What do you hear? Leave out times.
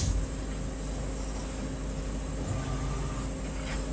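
CNC milling machine cutting a casting with a small end mill.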